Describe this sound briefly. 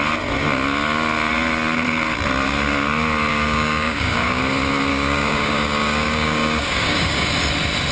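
KTM single-cylinder off-road motorcycle idling, with a few sharp knocks.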